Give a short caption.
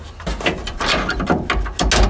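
Scattered clicks, taps and rubbing as hands work a small Airtex E8090 electric fuel pump, its metal fittings, hose and wires into place against a steel truck frame rail.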